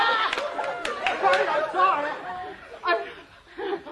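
A person's wordless moans and gasps, the pitch sliding up and down, trailing off briefly near the end before starting again.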